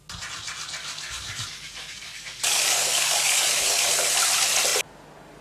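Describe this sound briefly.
Water from a bathroom tap running into a washbasin over a toothbrush being rinsed.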